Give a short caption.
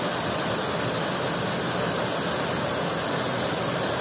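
Waterfall with two streams falling over rock into a pool, a steady, unbroken rush of falling water.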